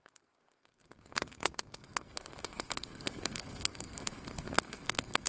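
Newly lit kindling fire of split sticks crackling as it catches, with sharp snaps that start about half a second in and grow denser and louder.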